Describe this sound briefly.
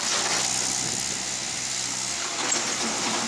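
JCB tracked excavator's diesel engine running steadily while the machine works, with stones clattering and scraping in repeated spells as the bucket and tracks move over broken rock.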